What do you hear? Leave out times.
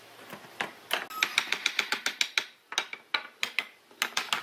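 Sharp wood-on-wood knocks and taps as pine frame rails are handled on a wooden workbench and knocked with a wooden mallet.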